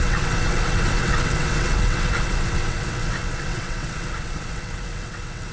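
A low, engine-like rumble that swells about half a second in and then slowly fades away, with a few faint light strokes of a marker on a whiteboard over it.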